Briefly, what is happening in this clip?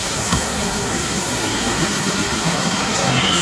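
A train carriage's exterior door opening onto a station platform.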